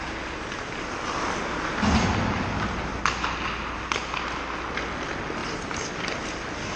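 Ice hockey play on rink ice: skate blades carving and scraping, with a low thud about one and a half seconds in, a few sharp clacks of sticks on a puck, and a louder scrape near the end.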